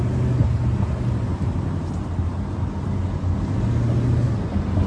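Moving car's engine and road noise as a steady low rumble with a hum, heard from inside the vehicle.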